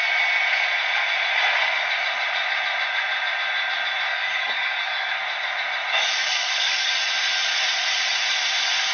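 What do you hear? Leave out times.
Model Class 57 diesel locomotive's sound unit playing an idling engine through a small onboard speaker, thin with no low end.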